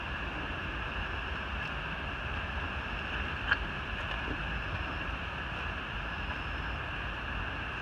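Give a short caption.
Steady outdoor ambience: a constant high insect drone over a low rumble.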